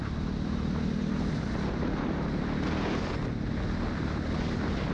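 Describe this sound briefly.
Dirt bike engine running under throttle on a dirt trail, heard from the rider's own bike.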